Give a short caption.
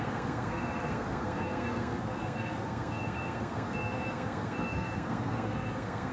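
Truck reverse alarm giving a steady run of high, evenly spaced beeps as a Scania 164L 580 V8 backs up, over the steady rumble of its V8 diesel engine.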